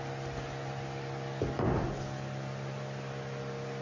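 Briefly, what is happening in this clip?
Steady electric hum of idling CNC router machinery.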